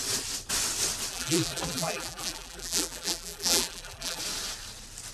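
Packaging wrap crinkling and rustling in bursts as a full-size football helmet is worked out of its box and wrapping.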